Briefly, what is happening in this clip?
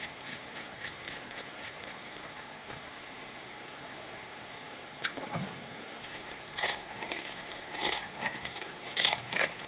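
Close-up clicks, taps and light scraping of small metal parts: a thin steel pick working at the burner screw of an old brass lighter, the parts clicking as they are handled, with faint high metallic rings.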